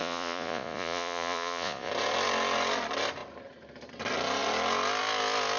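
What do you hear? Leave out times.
ATV engine revving hard in repeated bursts, its pitch rising and falling, as the machine is driven under load over a rocky obstacle course and through mud.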